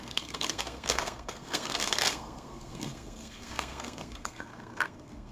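Clear plastic protective film on a diamond painting canvas crinkling and rustling as it is handled, the rustles coming thickest in the first couple of seconds. One short tick sounds about five seconds in.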